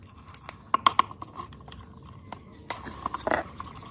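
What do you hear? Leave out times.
Hammer striking steel: sharp metal-on-metal blows on a small vise part and rod resting on a steel plate.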